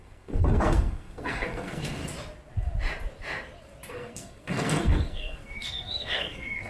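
Scattered knocks and scrapes of firewood sticks and a steel utensil being handled at a clay wood-burning stove as the burning sticks are pulled out to put the fire out, with a few short high chirps near the end.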